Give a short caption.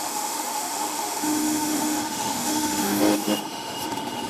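Scattered knocks and clicks as the wooden board is handled and set on a drill press table.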